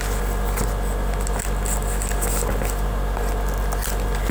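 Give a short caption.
Handling noise from a small earbud product box being moved and turned by hand: scattered light taps, scrapes and rustles over a faint steady low hum.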